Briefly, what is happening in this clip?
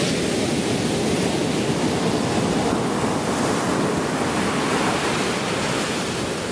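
Ocean surf breaking and washing on a beach, a steady rushing noise.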